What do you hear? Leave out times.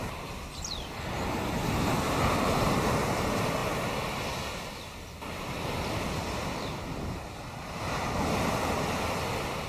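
Sea waves washing ashore.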